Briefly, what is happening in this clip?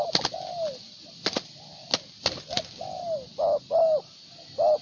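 Spotted doves cooing over and over in quick runs of short, arched coos, the calls of birds sparring. A steady high hiss runs underneath.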